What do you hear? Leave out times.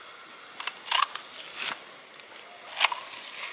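Coconut husk fibres being torn off by hand and teeth.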